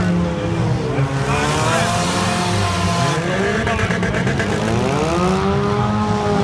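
Demolition derby car engines revving up and easing off over and over, over a steady low rumble of the other cars running.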